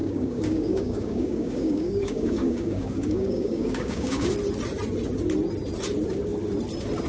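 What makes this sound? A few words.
pigeon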